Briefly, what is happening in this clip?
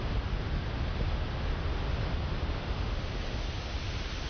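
Salto Utiariti, a waterfall of nearly 90 m on the Papagaio River.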